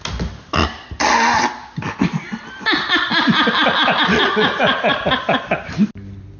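A pet pig grunting in a quick string of short, pitched grunts, about eight a second, for roughly three seconds, after a few softer snuffles and clicks. The grunting cuts off abruptly near the end, leaving only a faint low hum.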